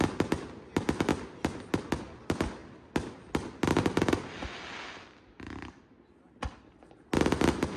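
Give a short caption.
Aerial fireworks finale barrage.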